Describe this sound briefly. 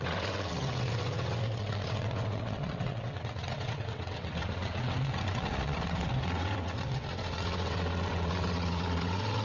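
Built V8 engine of a Dodge mega mud truck revving hard and easing off again and again while the truck works through deep mud. The engine pitch climbs and falls several times.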